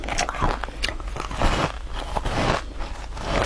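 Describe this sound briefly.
Crunching of ice being bitten and chewed close to the microphone.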